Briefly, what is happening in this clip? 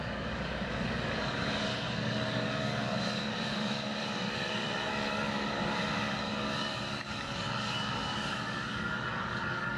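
John Deere 7230R tractor's six-cylinder diesel engine running under load while pulling a seed drill.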